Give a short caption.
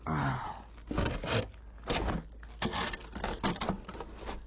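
Thin, rusted sheet-metal panel held by a magnet-fishing magnet, scraping and knocking against a concrete bridge parapet as it is hauled up out of the water: a string of scrapes and sharp clanks.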